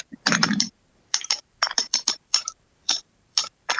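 Computer keyboard typing: quick, irregular key clicks, a few per second, with a brief low sound under the keys about half a second in.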